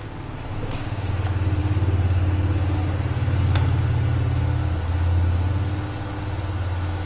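Cooling fans of an opened-up video projector running, a low steady hum that swells about half a second in, with one light click about three and a half seconds in.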